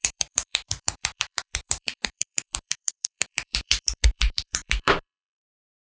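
Quick run of sharp clicks, about six a second, as small plastic and metal model-kit parts are snapped together; it cuts off suddenly about five seconds in.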